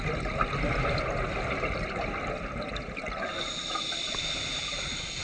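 Scuba diver breathing through a regulator underwater: exhaled bubbles gurgle and crackle for about four seconds, then the regulator hisses with an inhalation for about two seconds.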